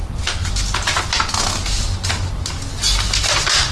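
A sheet of paper being unfolded and handled: crisp rustles and crinkles in irregular bursts, loudest about three and a half seconds in, over a steady low hum.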